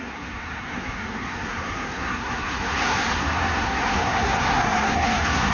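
LNER Class A4 steam locomotive No. 4498 and its train approaching at speed, the running noise growing steadily louder as it nears.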